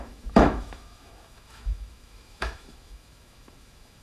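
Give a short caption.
Metal clicks and knocks from handling a dividing head while its hole circle plate is taken off.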